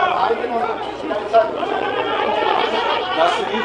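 Several voices talking and calling out over one another: sideline chatter from players and spectators while a play runs. A short, sharp louder moment comes about one and a half seconds in.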